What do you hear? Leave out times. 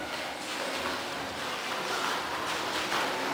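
Indistinct voices talking quietly in a large, echoing hall, with no clear kicks or impacts.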